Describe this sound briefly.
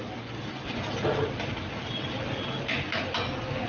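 Metal spatula scraping and knocking against a metal kadai while stirring a thick frying masala.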